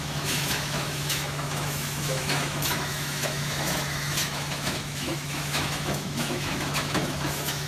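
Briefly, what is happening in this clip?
Sawmill machinery running loudly: a steady low hum from the mill's motors and drives, under constant irregular clacks and knocks of squared timbers and boards banging along chain conveyors and rollers.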